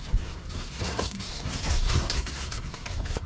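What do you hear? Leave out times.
Reflective foil window covers crinkling and rustling as they are handled and pressed into the windows of a minivan, with irregular bumps and knocks.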